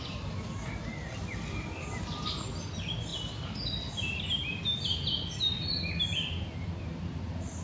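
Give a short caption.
Small birds chirping and calling, many short high notes scattered throughout, over a steady low outdoor rumble.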